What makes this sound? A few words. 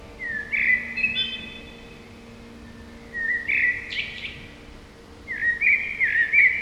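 songbird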